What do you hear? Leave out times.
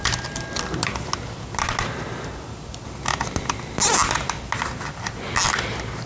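Hands handling a wire harness in corrugated plastic loom tubing: short rustling and scraping sounds, about five in all.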